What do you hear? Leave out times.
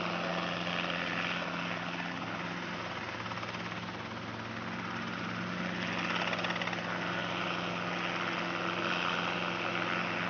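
Small helicopter's engine and rotor running steadily as it hovers and manoeuvres low over the ground, the sound swelling and easing a little several times.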